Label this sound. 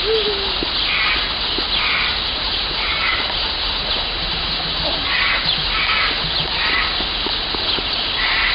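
crow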